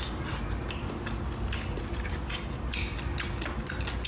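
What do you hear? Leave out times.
Hands peeling and handling shell-on seafood (shrimp and mussels): shells crackling and clicking irregularly, with mouth sounds of eating.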